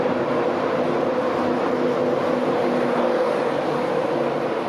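Virgin Trains East Coast InterCity 225 passing at speed close by: the last Mark 4 coaches and then the Class 91 electric locomotive rush past. The wheels on the rails make a loud, steady rumble, with a hum of a few held tones.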